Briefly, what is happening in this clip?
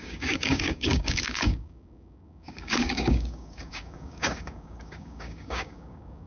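Cardboard shipping box being opened by hand: packing tape tearing and cardboard flaps and inserts scraping and rustling, in irregular bursts with short pauses.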